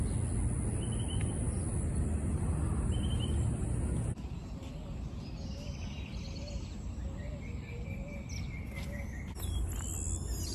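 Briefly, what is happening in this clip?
Birds chirping and calling.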